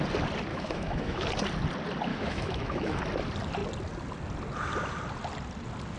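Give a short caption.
Kayak paddle strokes splashing in sea water, with water lapping against the kayak hull and wind noise on the microphone.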